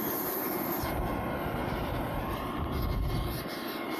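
Steady aircraft noise across an airport apron, with a faint steady whine. An uneven low rumble of wind on the microphone comes in about a second in and is strongest near the end.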